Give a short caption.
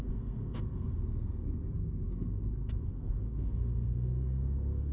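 Interior sound of a 2022 Mini Cooper S (F56) under way: its 2.0-litre turbocharged four-cylinder petrol engine pulls through the gears, its note rising in pitch and stepping down at each upshift, over a steady road rumble.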